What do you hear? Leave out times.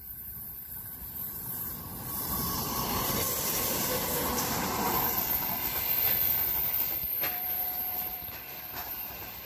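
A 2TE116 twin-section diesel locomotive hauling a passenger train past.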